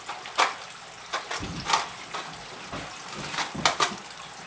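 Caramel-coated popcorn being poured and shaken into plastic party cups: a string of short, dry rattles and rustles.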